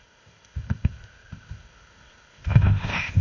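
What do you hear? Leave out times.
1990 Honda CBR600F inline-four motorcycle engine running at low speed as the bike is turned around and ridden off.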